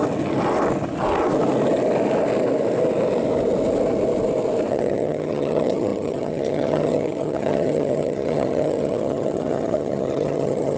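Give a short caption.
Longboard wheels rolling over rough asphalt: a steady, loud rolling noise.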